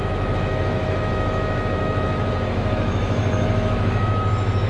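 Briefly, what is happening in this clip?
Large mining dump truck running hard with a steady mechanical whine and a low hum while its tipping body is held raised.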